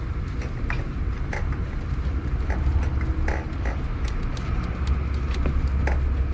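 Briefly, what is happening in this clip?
Ratchet wrench clicking in many short, uneven runs over a low rumble, as a rear-bank spark plug is turned.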